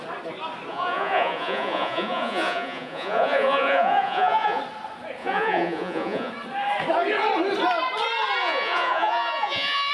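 Several voices shouting and calling over one another around a rugby match in open play. The shouting gets louder from about three seconds in.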